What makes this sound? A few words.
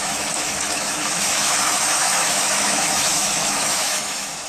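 frying food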